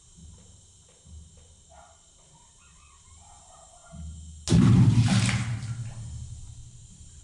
Resonant spaces (wells) activated with the droping of small rocks. Recorded with a pair of stereo matched primo 172 mics into a SD mixpre6.
Portugal, 9 August 2017, 11:20